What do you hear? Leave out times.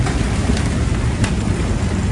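Steady loud rumble of wind and the engines on a motor cruiser's enclosed flybridge as it drives through a storm in rough water, with rain and spray ticking irregularly on the clear vinyl enclosure.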